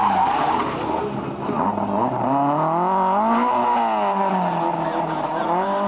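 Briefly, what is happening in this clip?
Rally car engine revving hard, its pitch repeatedly climbing and dropping through gear changes and lifts as the car goes by at speed.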